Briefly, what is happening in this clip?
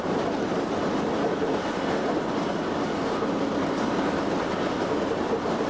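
Inside the cab of a British Rail Class 87 electric locomotive running at speed: a steady rumble of wheels on rail with a low hum.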